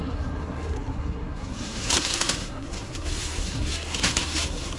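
Thin plastic bag crinkling and rustling as it is handled, starting about one and a half seconds in, over a steady low rumble.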